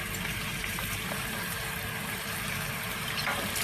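A pan of chilli chicken stir-fry simmering with a faint, steady bubbling hiss as soy sauce is spooned in, over a steady low hum, with a few light clicks.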